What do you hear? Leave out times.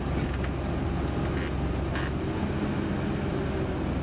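Heavy diesel engines of a CAT 320D excavator and a self-loader truck running steadily while the excavator crawls down the truck's tilted steel bed.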